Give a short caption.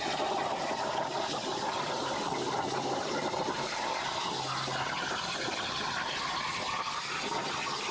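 Hypertherm Powermax 45 XP plasma cutter's arc hissing steadily as the CNC torch cuts through sheet steel.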